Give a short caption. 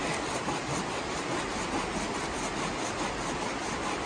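Steady rasping of a hand tool working into a wooden pole.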